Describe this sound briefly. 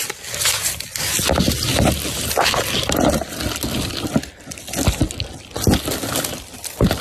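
Footsteps and a body pushing through dry brush and woody debris, with twigs and branches crackling and snapping underfoot in a string of sharp snaps and knocks.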